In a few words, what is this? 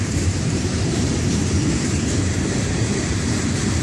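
freight train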